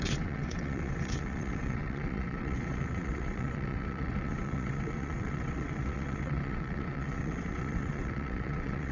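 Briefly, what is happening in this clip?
Steady hum and hiss of hospital room equipment.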